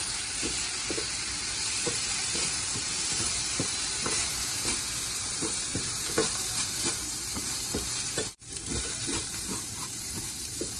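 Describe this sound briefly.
Washed, drained raw rice stir-fried in hot oil with ginger and garlic in a stainless steel pan.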